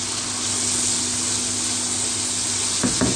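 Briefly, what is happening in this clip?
Ginger-garlic paste and whole spices frying in hot oil in a wok, a steady sizzle as the raw paste is fried off.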